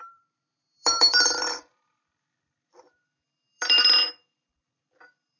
Glass Drop Knock On Table Floor Pack
Shattering, Crash, Knock, Crack, Dinner, Cleaning, Clinking, Wine-Glass, Clink, Breaking, Glass-Jar, Foley, Glass-Cup, Spoon, Kitchen, Fork, Ding, Dong, Broken, Table, Cracking, Jar, Cutlery, Metal, Shatter, Breaking-Glass, Glass, Hit, Glass-Bowel, Knife